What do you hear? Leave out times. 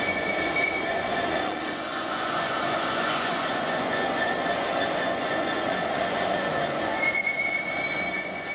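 GBRf Class 66 diesel locomotive.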